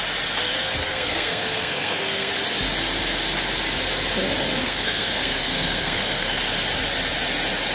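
Dyson hot-air styling wand running: a steady, even rush of blown air with a strong high hiss, as a section of hair is wrapped around its barrel to style it.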